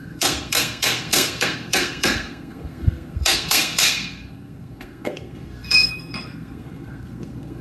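Sharp metal-on-metal strikes of a hand tool on the engine: about seven quick blows, a short pause, three more, then a single ringing clink of metal.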